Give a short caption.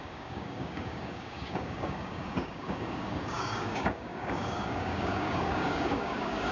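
Hankai Tramway tram car 607 approaching and pulling in beside the platform. Its wheels clack over rail joints and points, growing louder as it nears.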